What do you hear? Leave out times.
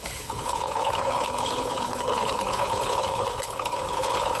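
Pot of water at a rolling boil on the stove, bubbling steadily with scattered light clicks, quail eggs just added to it.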